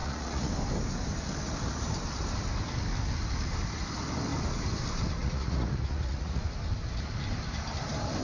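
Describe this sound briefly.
1928 Holt Model 36 pull-type combine harvesting grain, its reel, cutter and threshing machinery running with a loud, steady mechanical rumble and rattle.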